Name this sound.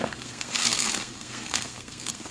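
gym chalk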